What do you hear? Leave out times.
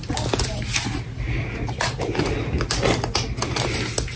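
Packaging layers of a toy surprise ball being picked at and torn off bit by bit: faint crinkling and tearing with scattered sharp crackles.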